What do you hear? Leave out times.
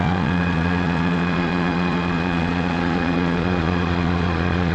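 Lawn tractor's engine running at low speed.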